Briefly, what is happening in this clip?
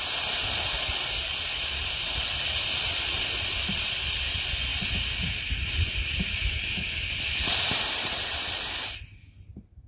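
High-pressure air hissing out of a .25 calibre Umarex Avenge-X PCP air rifle as it is degassed, bleeding its air down from about 2400 PSI toward 2000 PSI because 2400 is too much pressure for the gun.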